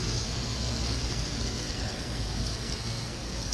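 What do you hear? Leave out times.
Steady high-pitched insect chorus, a continuous chirring, over a low steady hum.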